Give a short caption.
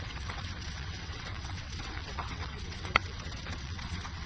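Steady outdoor storm noise of wind and rain under a low constant hum, with scattered sharp ticks of hailstones striking nearby.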